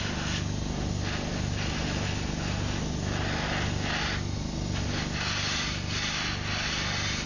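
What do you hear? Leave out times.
Airbrush spraying paint.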